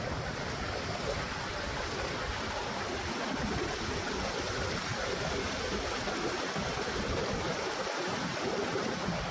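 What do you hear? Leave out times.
Shallow rocky stream flowing and trickling steadily.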